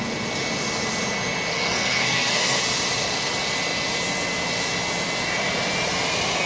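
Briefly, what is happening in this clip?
The twin Honeywell HTF7350 turbofans of a Bombardier Challenger 350 business jet whining at taxi power.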